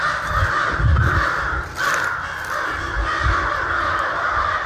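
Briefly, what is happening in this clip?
A large number of crows cawing at once, their calls overlapping into a continuous, unbroken chorus.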